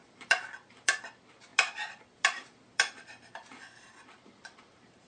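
Metal spoon clinking and scraping against a bowl while scooping up the last of a salad: about five sharp clinks in the first three seconds, then fainter scraping.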